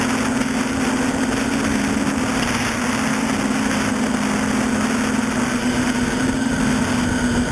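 NL-650 quadcopter's motors and propellers buzzing steadily in flight, heard close up on board, the pitch sagging slightly and rising again as the throttle shifts.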